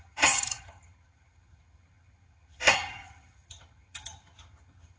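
Sharp metallic clicks of a 4 mm socket and hand driver on the screws of a new carburetor as they are snugged down: two loud clicks about half a second and three seconds in, then a few lighter ticks.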